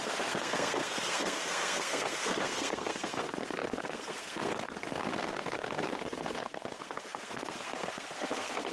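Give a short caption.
Rain pattering steadily on a moving car, mixed with tyre and road noise.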